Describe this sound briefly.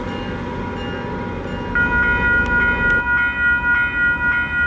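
A passing train's rumble on the rails.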